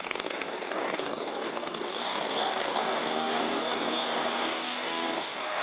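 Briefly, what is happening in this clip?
Engines of giant-scale radio-controlled warbird model airplanes running at high power on takeoff and low passes. The engine note holds steady for a stretch.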